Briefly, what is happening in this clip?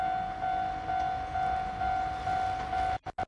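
Freight train hauled by an EF65 electric locomotive approaching on a curve.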